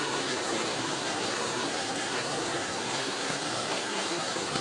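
Floodwater rushing down a street in a fast, steady torrent.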